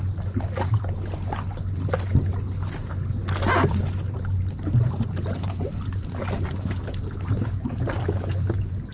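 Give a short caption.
Ambience aboard a small boat on the water: light lapping and scattered small clicks and knocks against the hull over a steady low hum.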